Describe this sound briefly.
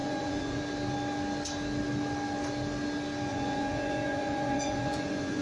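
IMA Compact S-312 automatic edge banding machine running.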